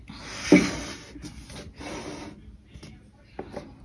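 Handling noise from painting supplies: a few short bursts of rubbing and rustling with a sharp bump about a second in, then two light clicks near the end.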